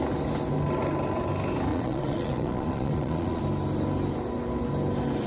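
Drill press running a 4-inch sanding ball against the inside of a dried gourd, the abrasive scrubbing the gourd's rough inner wall over the steady hum of the motor.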